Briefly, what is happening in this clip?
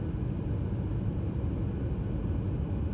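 Steady cabin roar of a Boeing 737 MAX 8 on approach, from its CFM LEAP-1B turbofan engines and the airflow over the fuselage, with a faint steady tone running through it.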